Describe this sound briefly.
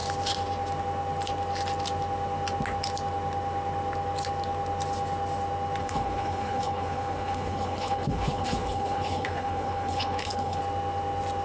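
Scattered light crinkles and clicks of plastic dog-treat stick pouches being handled and squeezed out.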